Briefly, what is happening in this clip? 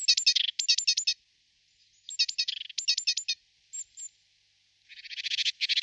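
Great tit (Parus major) calling.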